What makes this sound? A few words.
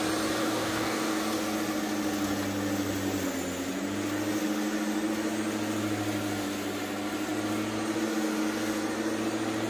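lawn mower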